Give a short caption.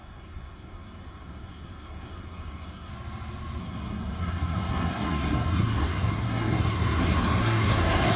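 A Class 66 diesel freight locomotive approaches and runs past.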